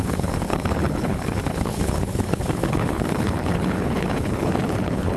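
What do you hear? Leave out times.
DJI Phantom quadcopter's motors and propellers buzzing steadily as heard from the GoPro on the drone itself, mixed with wind buffeting the microphone in flight.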